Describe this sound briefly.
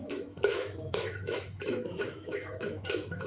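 Steel spoon scraping and pressing boiled grape pulp through a plastic strainer's mesh over a steel pot, in quick irregular strokes, with small knocks of metal on the strainer and pot.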